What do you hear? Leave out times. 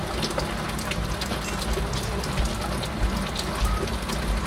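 Heavy rain falling steadily as an even hiss, with many sharp taps of single drops striking close by.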